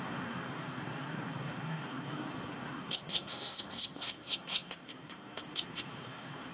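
Baby macaque squealing in a quick run of about a dozen short, high-pitched squeaks over some three seconds while its mother holds and handles it, after a faint fading hum of passing traffic.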